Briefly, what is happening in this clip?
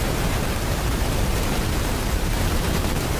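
Sustained applause from a large audience: a dense, steady clatter of clapping that keeps an even level throughout.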